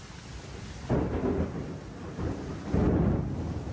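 Heavy rain pouring steadily, then a loud crack of thunder about a second in that rumbles on, with a second surge of thunder about two and a half seconds in.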